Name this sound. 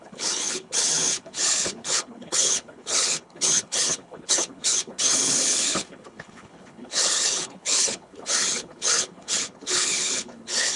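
drill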